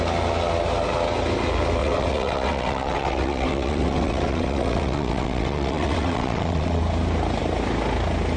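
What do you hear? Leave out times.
A motor engine running at a steady, even drone.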